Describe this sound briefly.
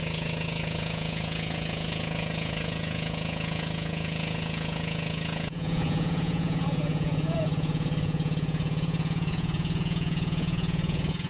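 Engine of a motorized outrigger boat running steadily at cruising speed, with water rushing and splashing along the hull and bamboo outrigger floats.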